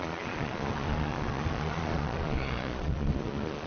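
Wind buffeting the microphone, a steady rushing noise with an uneven low rumble.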